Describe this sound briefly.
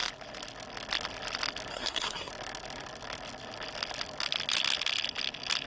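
Road bike riding over brick and asphalt streets, heard from a camera on the handlebars: steady tyre and wind noise with frequent sharp clicks and rattles from bumps in the paving.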